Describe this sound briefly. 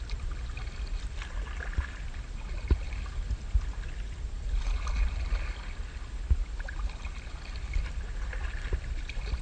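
Kayak being paddled, heard from the boat itself: faint splashing and dripping of the paddle strokes and a few small knocks on the hull, over a low steady rumble.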